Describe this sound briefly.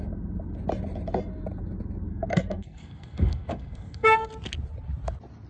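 Clicks and knocks of handling over a low steady hum inside a parked car.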